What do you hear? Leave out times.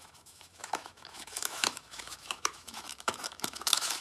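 Hands opening a small cardboard box and pulling out an item sealed in a plastic bag.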